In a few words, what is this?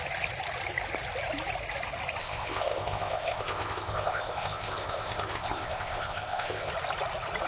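stream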